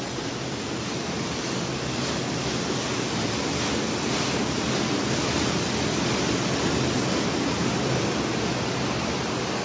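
Water gushing from a burst pipe and cascading down concrete stairs: a steady, unbroken rush of water.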